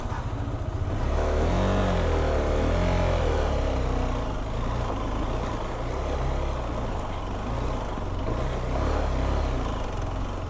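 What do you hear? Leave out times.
KTM 390 Adventure's single-cylinder engine running at low speed as the bike rides slowly over a rough, rocky track.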